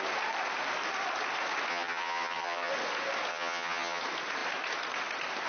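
Audience applauding, with one short call rising and falling over the clapping about two seconds in; the applause slowly dies down.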